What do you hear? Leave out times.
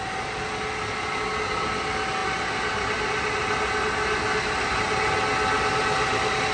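Correa F2UE universal milling machine running with its spindle at top speed, 1800 RPM.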